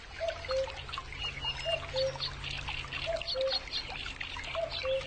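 Common cuckoo calling its two-note "cu-coo", the second note lower, four times at about a second and a half apart. Under it runs a steady trickle of water, with high chirps from other small birds.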